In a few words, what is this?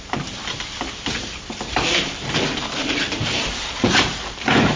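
footsteps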